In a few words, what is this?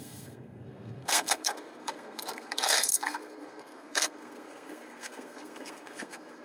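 plastic parts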